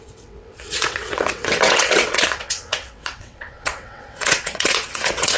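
Disposable plastic piping bag crinkling and rustling in the hands as it is opened and filled with bean paste, in irregular spells with a short pause about halfway.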